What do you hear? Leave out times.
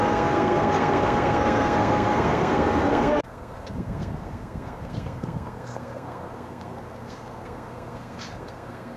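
Street ambience, steady and fairly loud: road traffic with a noisy haze and a faint steady hum.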